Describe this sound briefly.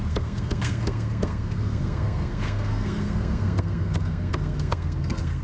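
Steady street-traffic rumble, with a cleaver striking a chopping board again and again in sharp, irregular knocks.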